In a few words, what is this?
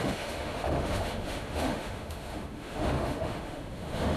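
zipper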